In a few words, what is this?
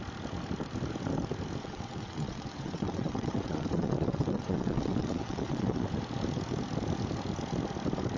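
tractor engine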